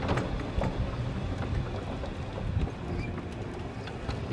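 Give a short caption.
Golf cart riding along a paved cart path: a steady rumble from the cart and its tyres, with scattered short rattles and clicks.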